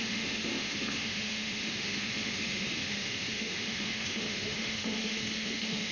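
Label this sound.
water tap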